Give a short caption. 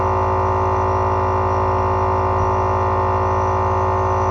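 Home nebulizer's air compressor running steadily during a breathing treatment, a constant hum that does not change.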